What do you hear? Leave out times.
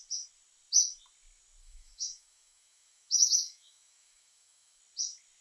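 Birds chirping in the forest canopy.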